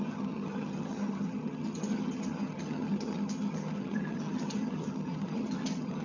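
A steady, even hum that runs without change, with a few faint light clicks and taps over it.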